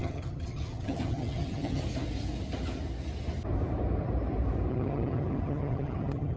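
Soft scuffs of slippers and a hand wiping the laminate floor with wet wipes, over a steady low rumble of background noise.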